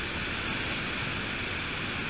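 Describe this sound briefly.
Helicopter cabin noise in flight.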